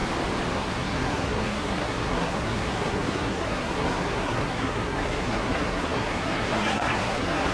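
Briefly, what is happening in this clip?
Steady rush of fast-flowing river current around a wading angler.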